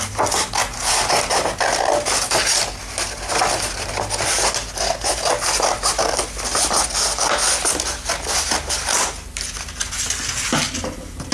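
Scissors cutting through a folded sheet of paper: an irregular run of short snips with paper rustling, and one sharper snip about eight and a half seconds in.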